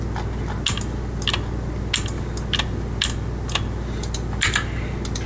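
Computer keyboard and mouse clicks, about eight sharp, irregularly spaced clicks, over a faint steady low hum.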